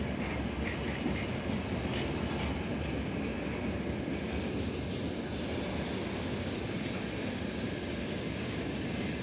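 Freight train of open gondola wagons rolling past, a steady rumble of steel wheels on rail with clickety-clack over the joints and a few brief high-pitched wheel or brake squeals. The train is being braked.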